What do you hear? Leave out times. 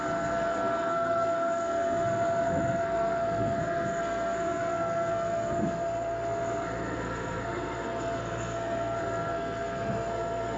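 Tractor engine running steadily while pulling a precision seed drill sowing faba beans, with a steady high whine over it, typical of the drill's vacuum fan.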